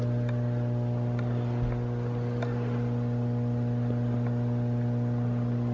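Steady low electrical hum of the mains kind, with a faint buzz of higher overtones, and a few faint clicks.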